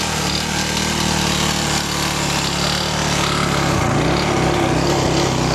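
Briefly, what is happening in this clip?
Small lawn mower engine on a walk-behind mower converted into a ride-on go-kart, running hard as it is driven along.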